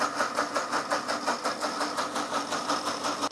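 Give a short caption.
A few sharp knocks as the steel mixer-grinder jar and its plastic lid are handled and set on the base.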